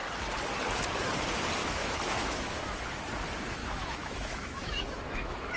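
Ocean surf washing onto a sandy beach, a steady hiss of breaking waves, with a few faint, short high calls near the end.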